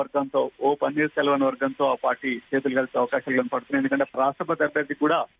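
Speech only: one person talking steadily without pause.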